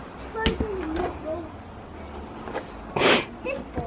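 A toddler's brief wordless vocal sounds, with a sharp click just before them and a short loud rustle about three seconds in.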